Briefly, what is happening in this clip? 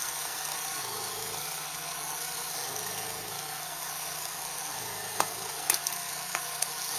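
A steady engine hum, like a vehicle idling.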